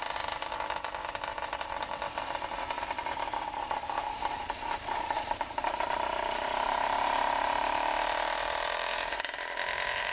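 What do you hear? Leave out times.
GT-90 case-reed-induction two-stroke motorized bicycle engine with an MZ65 expansion-chamber pipe, running hard at riding speed with a high, steady buzz.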